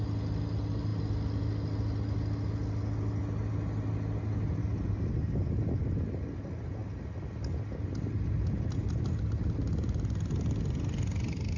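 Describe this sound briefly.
An engine running steadily at one even pitch.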